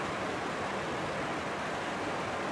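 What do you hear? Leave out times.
A dense, continuous string of firecrackers going off, the pops running together into a steady, loud rushing hiss.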